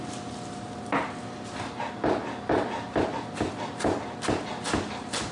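Chef's knife chopping cilantro on a cutting board: sharp knocks of the blade against the board, starting about half a second in and coming at about two a second.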